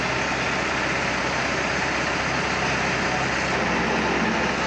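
Engine of a Mazda truck-mounted crane running steadily while the crane holds a load on its hook, with a slight swell about four seconds in.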